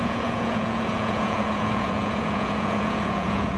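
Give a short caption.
Mack MP7 10.8-litre six-cylinder turbo diesel of a dump truck running steadily.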